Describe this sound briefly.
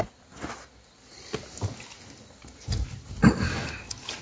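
Camera handling noise as the camera is picked up, turned round and set down: irregular rustling and scraping with several sharp knocks.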